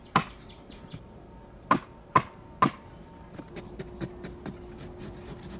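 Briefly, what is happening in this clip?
Short-handled digging tool chopping into hard, dry earth.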